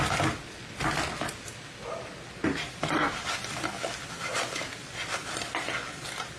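Fried chicken wings dropped into a pan of bubbling butter and salted egg yolk sauce, then tossed and stirred with a wooden spatula: sizzling under irregular knocks and scrapes against the pan.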